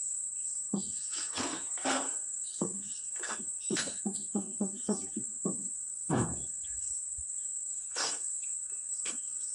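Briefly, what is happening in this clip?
Steady high insect chorus, with scattered short metal clinks and knocks from hand tools and parts being handled on a dismantled diesel engine.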